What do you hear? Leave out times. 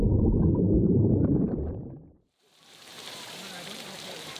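Outdoor swimming pool with water splashing and a few voices.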